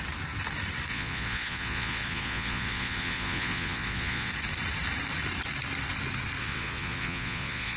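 Marinated chicken skewers sizzling over hot charcoal in a grill: a steady soft hiss with a few small crackles from the coals.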